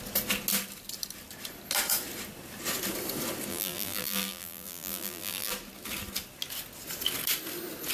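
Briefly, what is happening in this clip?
Thin struts of a black-dyed 3D-printed plastic cage snapping and clicking as it is broken open by hand, with irregular sharp snaps.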